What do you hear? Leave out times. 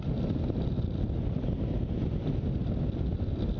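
Wind rush from the airflow of flight buffeting the microphone of a camera mounted on a hang glider: a steady low rumble with no let-up.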